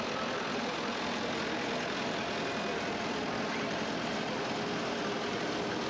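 Engine of a vintage Claas combine harvester running steadily as the machine drives slowly past at close range.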